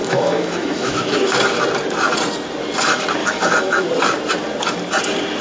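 Fingers handling a small screw and metal parts on an oven blower motor assembly: scattered light clicks and short scrapes at irregular times.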